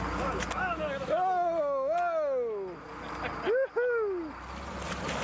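Excited wordless shouts and whoops, several overlapping, that rise and fall in pitch as a marlin thrashes and splashes at the side of the boat. A steady low hum from the boat's engine runs underneath.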